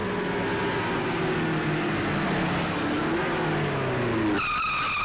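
A car driving off fast, its engine note slowly falling under a loud rush of tyre noise, then a high-pitched tyre squeal about four seconds in.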